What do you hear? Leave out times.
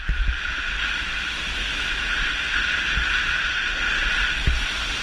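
Snowboard sliding over packed snow, a steady scraping hiss, with wind buffeting the action camera's microphone as a low rumble and a few short knocks from bumps in the run.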